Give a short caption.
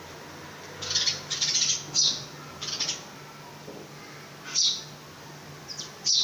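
House sparrow chirping.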